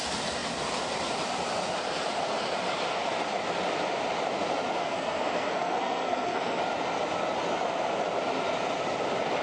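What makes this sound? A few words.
steam train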